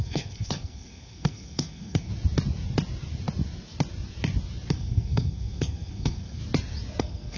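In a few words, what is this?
tapping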